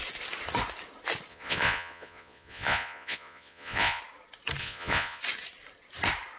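Six sharp wooden knocks about a second apart, a stick striking tree trunks to announce his presence to the forest's animals.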